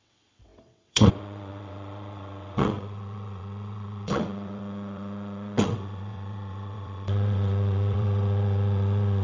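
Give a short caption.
Rebuilt Canadian General Electric single-phase motor.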